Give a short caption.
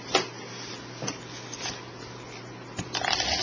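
Cardstock being handled.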